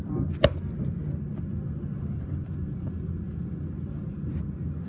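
Steady low rumble inside an HCMT suburban electric train carriage, with one sharp knock about half a second in.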